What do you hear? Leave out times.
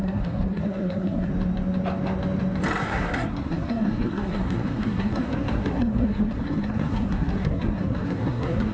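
ET22 electric locomotive heard from inside its cab while under way: a steady rumble of the running gear and traction motors.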